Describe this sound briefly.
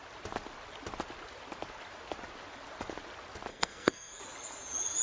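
A scattered string of light, irregular clicks and taps.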